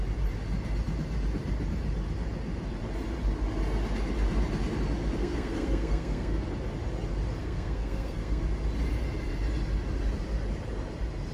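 Freight train of enclosed autorack cars rolling past at steady speed: a continuous deep rumble of steel wheels on the rails.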